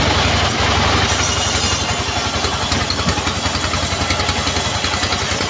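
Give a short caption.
Engine-driven band sawmill running steadily while its blade rips a log lengthwise into slabs.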